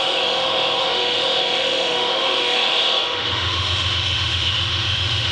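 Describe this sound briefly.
Air horn of an approaching BNSF diesel freight locomotive: two long blasts.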